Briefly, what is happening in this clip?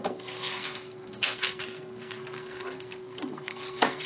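Rubber spline being pulled out of the channel of a metal window screen frame.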